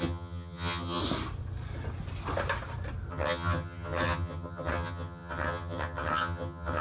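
Coil spring and spring installation tool on a Mustang's front lower control arm being worked toward the spring perch, giving about a dozen light, irregular metallic clicks and knocks.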